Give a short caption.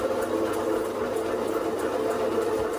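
Electric meat slicers running with a steady motor hum while food is fed through their blades.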